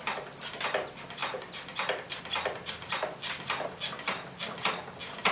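Leach-style wooden treadle kick wheel knocking in a steady rhythm, a little under two knocks a second, as the treadle is pedalled to keep the wheel head turning.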